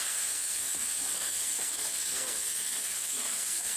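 Steam hissing loudly and steadily as it escapes around the front end and cylinders of the LNER Peppercorn A1 Pacific steam locomotive Tornado.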